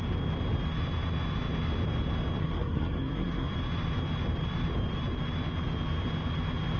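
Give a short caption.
Multirotor drone's brushless electric motors and propellers running steadily in flight, heard from a camera on the drone's own frame: a loud, steady rushing noise of prop wash over a high, steady motor whine.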